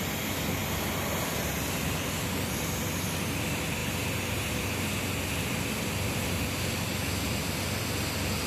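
Steady rushing noise, even and unchanging, that cuts off abruptly near the end with two sharp clicks.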